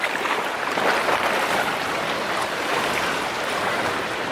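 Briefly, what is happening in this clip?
Ocean surf.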